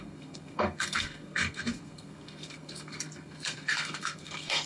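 Irregular sharp plastic clicks and small knocks as a Logitech G703 wireless mouse is handled and pressed back together during reassembly, with tweezers set down on the work mat.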